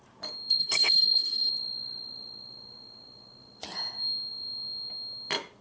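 A small metal bell struck a few times in quick succession about half a second in, leaving a high, clear ring that slowly dies away. A lighter strike near four seconds sets it ringing again, and the ring is cut short by a soft knock just before the end.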